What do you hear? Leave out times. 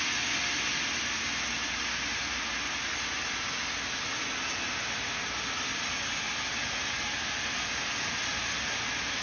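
Large vertical band saw ripping a thick timber slab lengthwise as it is fed through by hand: a loud, steady, hissing cutting noise that holds level throughout.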